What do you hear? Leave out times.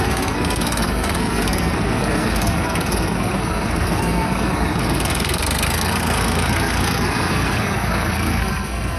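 Swaraj 963 FE tractor's diesel engine running steadily at low revs, its pitch shifting a little now and then.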